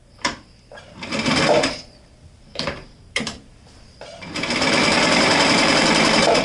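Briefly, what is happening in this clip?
Brother Window-Matic semi-industrial sewing machine stitching through layered material in four short runs.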